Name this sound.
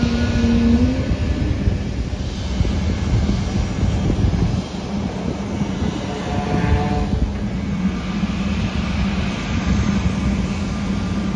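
jet engine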